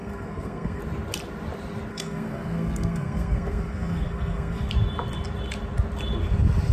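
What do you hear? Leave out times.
Two people eating rice and curry with their bare hands from metal plates: wet squishing of food being mixed by fingers, and chewing, with scattered light clicks against the plates.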